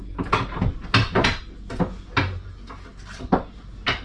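Movable dinette table on a single pedestal leg being pushed back and forth by hand: a string of knocks, clunks and short scraping rubs, the loudest a little over a second in.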